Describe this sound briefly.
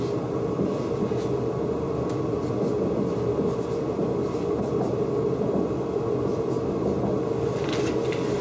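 Dry-erase marker writing on a whiteboard.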